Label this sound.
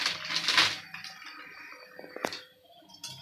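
plastic bag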